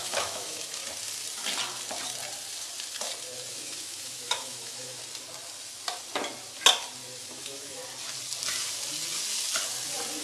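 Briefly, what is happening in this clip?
Riced cauliflower going into a pan of hot tadka and being stirred.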